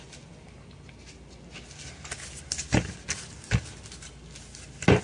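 Tarot deck being picked up and squared in the hands: quiet flicks and taps of the cards from about two seconds in, then one sharp knock near the end.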